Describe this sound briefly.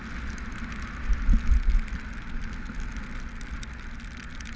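Steady hiss and rumble of a cargo bike rolling on wet pavement in the rain, with wind on the camera and scattered faint raindrop ticks.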